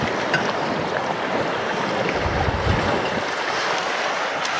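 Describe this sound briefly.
Steady rush of a fast river riffle heard from an inflatable boat drifting through it.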